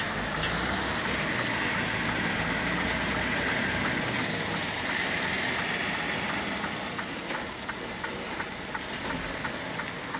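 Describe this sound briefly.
Truck's diesel engine running at low speed, heard from inside the cab.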